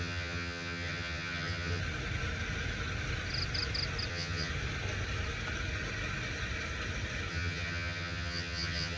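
Steady outdoor hiss over a low rumble, with a short run of about six rapid high-pitched chirps twice, about three and a half seconds in and again near the end.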